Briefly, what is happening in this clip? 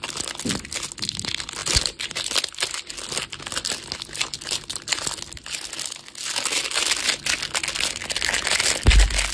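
Clear plastic wrapper of a chocolate lollipop crinkling and tearing as it is peeled off by hand. A few sharp crackles come first.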